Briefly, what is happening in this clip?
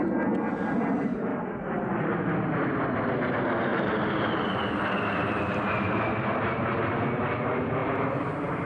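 A-10 Warthog's twin TF34 turbofan engines as the jet flies low overhead: a loud, steady rush of jet noise.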